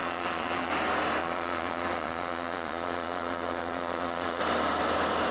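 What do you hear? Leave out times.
John Deere 310 backhoe loader's diesel engine running under load as it pushes snow with its front bucket.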